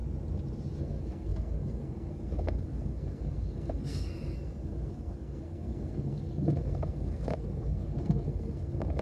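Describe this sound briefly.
Car engine and tyre rumble heard from inside the cabin while driving, with many small rattles and clicks throughout.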